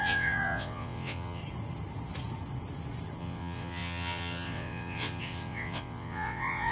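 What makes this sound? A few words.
rooster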